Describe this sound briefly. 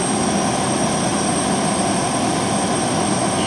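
Jet aircraft engines running with a steady high whine over a broad rush. The sound shifts at several cuts.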